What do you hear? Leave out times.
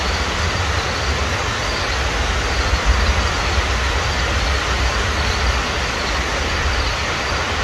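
Creek water flowing steadily over a rocky bed.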